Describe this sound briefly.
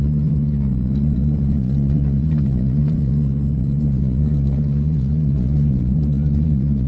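Steady drone of an aircraft's engines heard from inside the passenger cabin.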